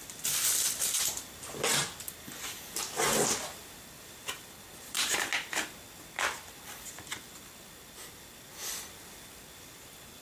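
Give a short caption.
Plastic product packaging crinkling in stretches as it is handled, with a few sharp knocks as items are set down on a shelf.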